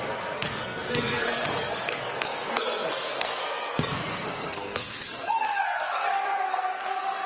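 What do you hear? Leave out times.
A basketball bouncing a few times on a gym's wooden floor during a free throw.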